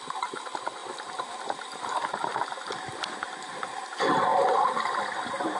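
Underwater sound: faint scattered clicks and crackles, then about four seconds in a louder, steady gurgling rush of air bubbles released by a diver.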